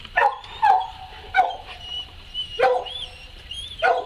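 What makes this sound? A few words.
dog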